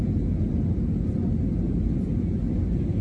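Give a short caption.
Steady low rumble of an airliner's engines and rushing air heard inside the cabin as the plane climbs after takeoff.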